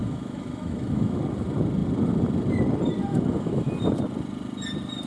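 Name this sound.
wind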